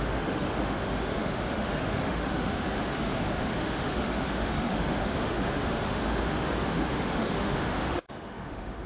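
Steady rushing of fast-flowing river water. It breaks off abruptly near the end and comes back quieter.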